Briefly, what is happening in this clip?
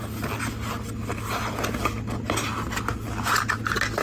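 Light clicks and soft rustling of a small cosmetic package being handled and opened.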